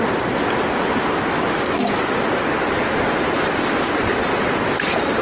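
Steady hiss with two sharp knocks, one about two seconds in and a smaller one near the end, as eggs and seasonings are put into a large iron wok over a wood fire.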